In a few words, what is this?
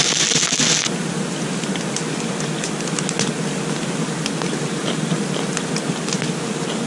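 frying pan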